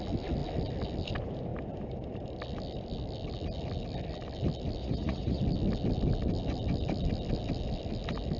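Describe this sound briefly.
Steady low rumble of wind buffeting the microphone, mixed with handling noise, with a few faint clicks.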